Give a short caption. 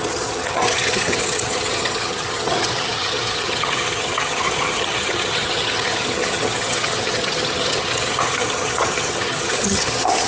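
Diced onions and green bell peppers sizzling in hot oil in a skillet, with a wooden spatula stirring and now and then clicking against the pan.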